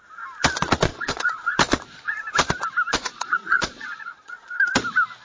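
A rapid volley of about a dozen shotgun shots from several guns, starting about half a second in and ending near the end, some in quick pairs. Throughout, a flock of greater white-fronted geese keeps up a continuous high-pitched honking.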